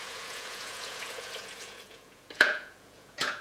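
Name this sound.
sizzling pot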